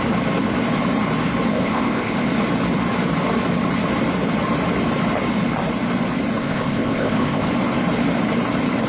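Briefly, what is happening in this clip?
Food processor motor running steadily, blending a creamy cashew cheesecake filling.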